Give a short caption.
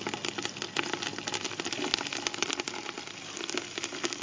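Tempering in an aluminium pot: dried red chillies, curry leaves and mustard seeds sizzling in hot cold-pressed sesame oil, a steady hiss with many irregular small crackles and pops.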